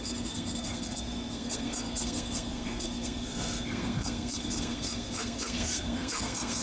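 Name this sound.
pencil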